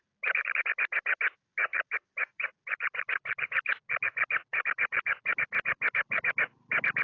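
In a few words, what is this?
animal call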